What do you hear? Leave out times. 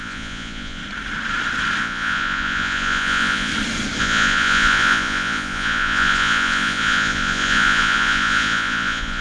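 Skis running and scraping over groomed snow with wind rushing over a helmet-mounted camera.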